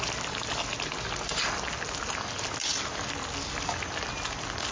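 Sardines and napa cabbage simmering in sauce in a wok, a steady bubbling with small clicks as a metal spatula stirs, and two sharp clinks of the spatula against the wok about a second and a half and three seconds in.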